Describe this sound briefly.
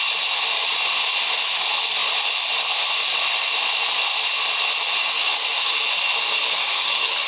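Small countertop blender running steadily, whipping a liquid strawberry mixture until it is frothy.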